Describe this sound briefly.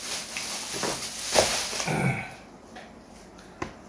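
Rustling and crinkling of bubble wrap and plastic as a stack of hard plastic graded-card slabs is handled.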